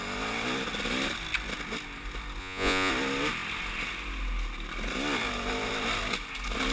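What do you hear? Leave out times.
KTM 300 XC-W two-stroke dirt bike engine revving up and down as it is ridden along a rough woods trail, with wind rumbling on the microphone. The bike clatters over roots and ruts.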